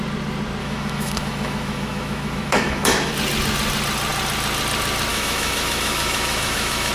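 2012 Suzuki SX4's 2.0-litre four-cylinder engine idling steadily. About two and a half seconds in come two sharp clicks from the hood catch as the hood is raised, and after that the engine is heard louder and clearer.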